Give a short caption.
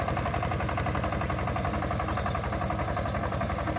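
Single-cylinder diesel engine of a two-wheel walking tractor running steadily as it pulls a tiller across the field, a fast even chugging that fades slightly as the tractor moves away.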